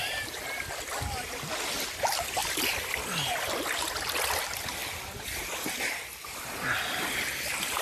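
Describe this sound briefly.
Shallow seawater lapping and sloshing close to the microphone, in irregular surges and small splashes.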